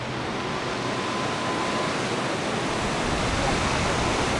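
A steady rushing noise, like running water or wind, growing gradually louder, with a faint thin tone in the first couple of seconds.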